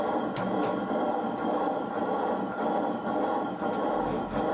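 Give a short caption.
Old Crossley stationary engine turning over during a hand start, with a loud, steady mechanical clatter.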